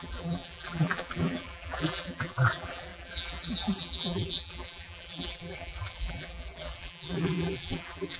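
Two English bulldog puppies play-wrestling, making short, low, irregular vocal sounds as they mouth at each other.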